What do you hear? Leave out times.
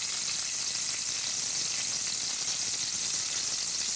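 Hot oil sizzling steadily around pieces of meat frying in a pan.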